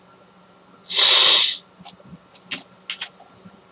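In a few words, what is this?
breath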